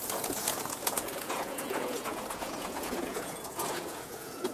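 Flock of domestic pigeons feeding on grain on a concrete floor: many quick clicks and wing flutters, with low cooing mixed in.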